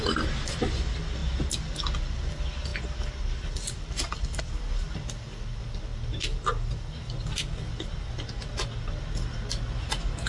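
Eating sounds: small scattered clicks from chewing soft chocolate cake and a metal spoon scooping and tapping the cake, over a low steady hum. One louder click comes right at the start.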